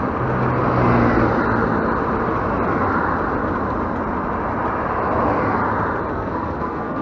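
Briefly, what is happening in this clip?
Motorcycle engine idling at a standstill, with the sound of passing traffic swelling and fading a couple of times.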